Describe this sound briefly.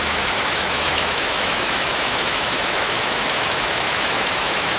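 Steady rain falling on wet ground: an even hiss made of many small drop impacts splashing into shallow puddles.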